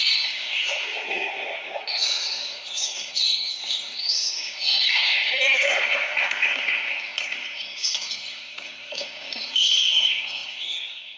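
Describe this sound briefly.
Basketball game on a wooden court: sneakers squeaking in short, high chirps as players run and cut, a ball bouncing now and then, and players' voices calling out.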